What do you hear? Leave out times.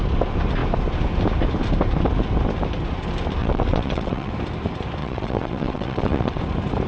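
Semi-truck running with a steady rumble.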